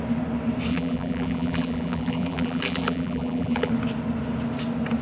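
Light, scattered plastic clicks and scrapes as foam darts are pushed one at a time into the plastic drum of a toy dart blaster, over a steady low hum.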